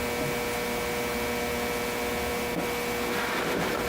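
Steady electrical hum in a quiet room, with a single soft tap about three seconds in and brief faint rustling near the end as a hand takes hold of a sneaker on a table.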